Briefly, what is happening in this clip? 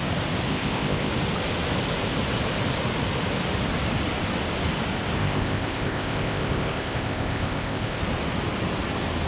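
Steady rushing of white water from a jungle waterfall and its rocky rapids.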